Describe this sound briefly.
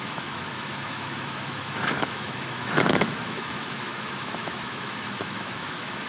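Cabin noise inside a 2005 MCI D4500CL diesel coach under way: a steady hum of engine and road.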